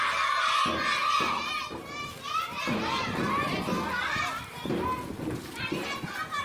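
A crowd of schoolchildren shouting slogans together as they march, many young voices overlapping.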